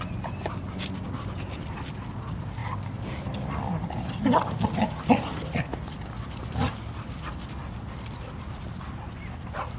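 Several dogs play-wrestling, with short dog vocalisations and scuffling; the loudest cluster of sounds comes about four and a half to five and a half seconds in, with another brief one shortly after.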